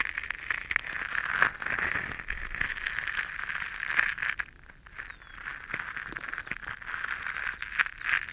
Mas-d'Orcières, France - Granite gravels
The Lozere mounts. This desertic area is made of granite stones. It's completely different from surroundings. Here, I'm playing with the gravels. It screechs a lot and you won't find this kind of sounds in the other Cevennes mountains.
April 2016